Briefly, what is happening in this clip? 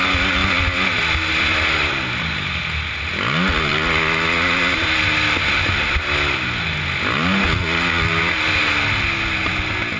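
KTM 450 SX quad's single-cylinder four-stroke engine revving hard and easing off again and again, in about a dozen rising and falling sweeps as the rider works the throttle and gears around the track. A steady rush of wind on the helmet microphone runs underneath.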